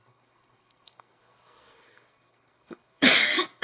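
A man coughs loudly once, about three seconds in, with a short second burst just before the end. Before that there is only quiet room tone with a faint click.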